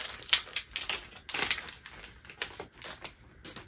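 A small packet being opened by hand: irregular crinkling and crackling, with a few sharper snaps, as the packaging is pulled apart.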